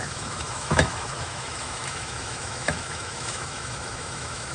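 Chicken pieces frying in butter and oil in a pan, a steady sizzle over a constant low hum, with two sharp knocks of a utensil on the pan about a half and two and a half seconds in.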